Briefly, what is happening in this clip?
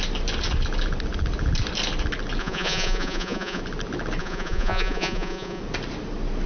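Light clicks and clatter of handling at a table: a small plastic bottle and its cap being worked and a fork in a plastic bowl.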